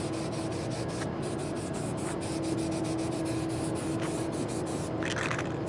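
Aerosol spray can of filler primer spraying in a steady hiss as the first light coat goes on.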